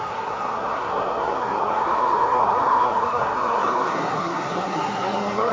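Steady noise of a passing train, with a thin high wheel squeal starting near the end.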